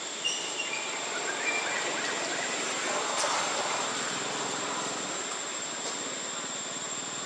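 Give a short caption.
Forest ambience.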